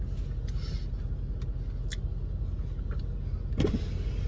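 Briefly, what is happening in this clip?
Steady low hum inside a stationary car's cabin.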